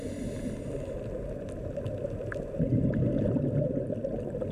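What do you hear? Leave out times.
Muffled underwater sound from a camera in a waterproof housing: a steady low rumble of water against the housing.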